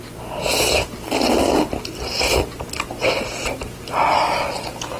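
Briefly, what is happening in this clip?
A person slurping rice noodles in spicy broth and chewing.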